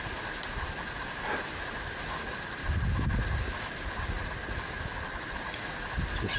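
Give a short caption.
Outdoor night ambience: a steady high-pitched chorus of calling insects with a faint regular pulsing, broken by a few low rumbles.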